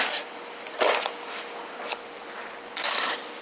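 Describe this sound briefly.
Gloved hands rolling a rope of softened caramel back and forth on a silicone mat.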